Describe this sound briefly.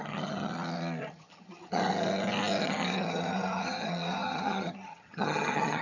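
A black dog growling at a puppy in a series of long growls.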